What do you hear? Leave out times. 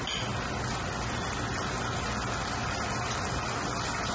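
Crushed tomato cooking in hot oil in a pan, a steady sizzle that grows slightly louder.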